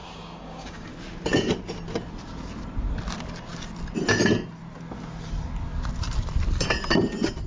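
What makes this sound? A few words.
bricks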